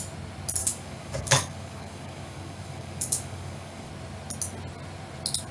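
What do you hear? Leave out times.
A cat licking another cat's head and fur: scattered soft clicks and smacks at irregular intervals.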